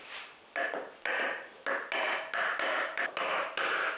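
About ten hammer blows on a wooden block, beginning about a second in and coming quicker towards the end, driving a threaded steel rod through a bored hazel post.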